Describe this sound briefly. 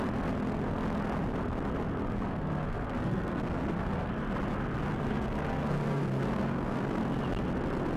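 Yamaha sport motorcycle's engine running steadily at cruising speed in fourth and fifth gear, heard under loud wind rush on the bike-mounted microphone.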